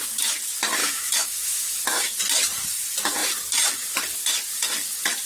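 Metal spatula scraping and tapping against a metal pan while diced pork sautés in a little oil, with a soft sizzle underneath. The scrapes and taps come irregularly, about twice a second.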